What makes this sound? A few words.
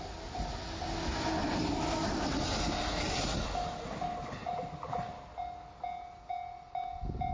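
level crossing bell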